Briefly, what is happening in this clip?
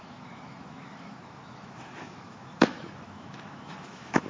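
Baseball popping into a leather glove during throwing practice.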